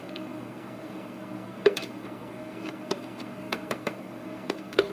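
Metal spoon clicking and tapping against a plastic tub while dressing is scooped into potato salad: a scattering of sharp ticks, the loudest about two seconds in and a quick cluster near the end, over a steady low hum.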